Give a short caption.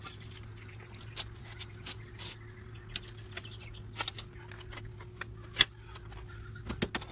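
Scattered clinks, clicks and scrapes of metal parts and hand tools being handled during front suspension work on a Jeep Cherokee XJ, over a steady low hum.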